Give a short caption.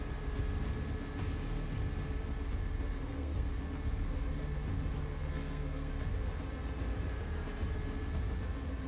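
Align T-REX 500 electric RC helicopter running steadily, heard from a camera inside its scale Black Hawk fuselage: a steady high motor and gear whine over rotor noise and a low rumble.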